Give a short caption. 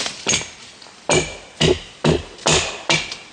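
Wood being chopped.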